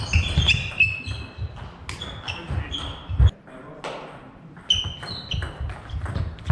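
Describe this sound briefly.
Table tennis doubles rallies: the ball clicking in quick succession off bats and table, with short high squeaks of shoes on the sports hall floor and thuds of footwork. The rallies come in two bursts.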